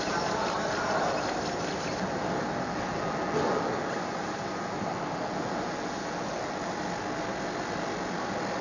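Fiber laser marking machine engraving aluminum: a steady hiss, its highest part dropping away between about two and three and a half seconds in.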